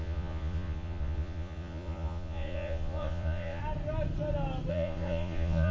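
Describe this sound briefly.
Busy city street: a steady traffic rumble with pedestrians' chatter.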